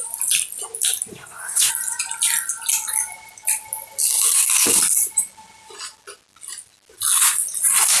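Hands mixing water-soaked rice (panta bhat) on steel plates and mouthfuls of it being eaten: short, scattered wet eating sounds, loudest about three and a half to four and a half seconds in and again near the end.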